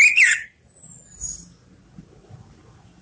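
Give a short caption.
Orange-headed thrush (anis merah) singing.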